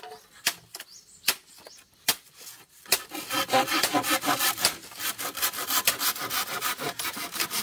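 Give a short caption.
Machete blade scraping and shaving a green bamboo pole.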